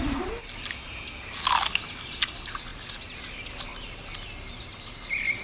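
Birds chirping, a scatter of short high chirps and ticks, busiest about two seconds in.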